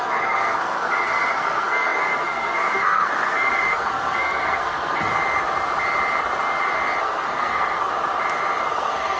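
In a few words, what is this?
reversing beeper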